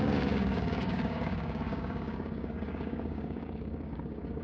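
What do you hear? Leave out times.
Grumman TBM-3 Avenger's Wright R-2600 fourteen-cylinder radial engine and propeller running hard in display flight.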